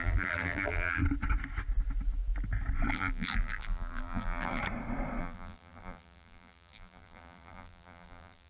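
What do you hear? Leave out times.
Water sloshing and gurgling against a submerged camera housing, muffled and low, with a few sharp clicks and knocks.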